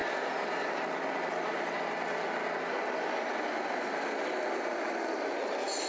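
Steady background din of a busy exhibition hall: a constant wash of crowd noise and hall ambience.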